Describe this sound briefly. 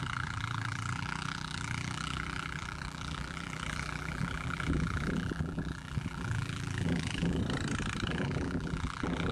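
A steady engine-like drone with uneven low rumbling, holding an even level.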